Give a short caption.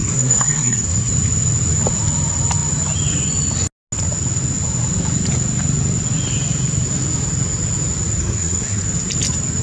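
Outdoor ambience: a steady, high-pitched insect drone over a constant low rumble, with a few short chirps and calls scattered through.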